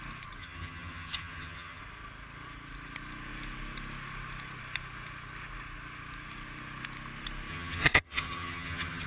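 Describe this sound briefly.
KTM enduro motorcycle engine running under way, its pitch rising and falling with throttle and gear changes, over a steady rushing noise.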